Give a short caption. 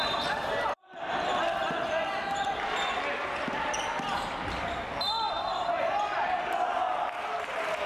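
Live basketball game sound in a gymnasium hall: a ball bouncing on the hardwood floor and players' and bench voices calling out.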